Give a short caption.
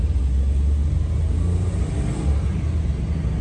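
Ride noise from a vehicle moving along a wet road.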